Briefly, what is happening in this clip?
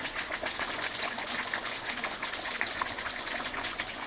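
Potatoes boiling in broth in a wide pan: a steady bubbling hiss with many small pops.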